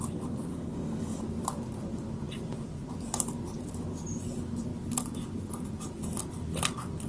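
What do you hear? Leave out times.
Kitchen scissors snipping through a raw chicken's backbone and ribs.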